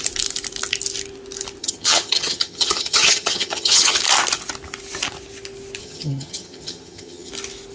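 A 2022 Topps Gypsy Queen baseball card pack wrapper being torn open by hand, crinkling and ripping in short irregular bursts, the loudest tearing about one and a half to four seconds in.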